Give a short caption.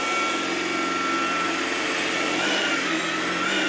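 Electric model helicopter's motor and rotor spooling up into a rising whine.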